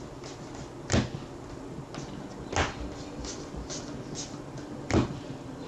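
Baseball trading cards being flipped through by hand, one card snapping off the stack about a second in, again near three seconds and near five seconds, with fainter ticks of card edges between, in an otherwise quiet room.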